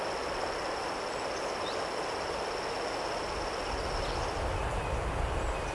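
Outdoor nature ambience: a steady rushing noise under a high, steady insect trill that stops a little over four seconds in, with a few faint bird chirps. A deep low rumble comes in about three and a half seconds in.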